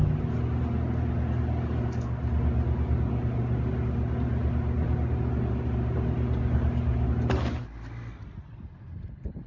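Steady low machine hum of shop equipment, cut off by a sharp click near the end; a few faint ticks follow.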